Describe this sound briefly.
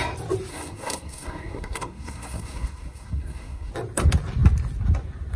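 Scattered knocks, clunks and light clicks of a part and tools being handled and worked into place on a small tracked dumper.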